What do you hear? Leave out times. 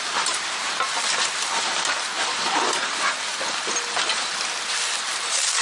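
Rustling and handling of a large fabric stuff sack, with dry leaves and grass crackling under hands and knees; irregular rustles and crackles.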